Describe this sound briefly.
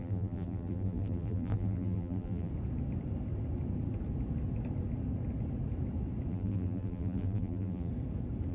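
Airbus A330-300 cabin noise on the landing approach: the steady low rumble of the jet engines and airflow, heard from a window seat inside the cabin.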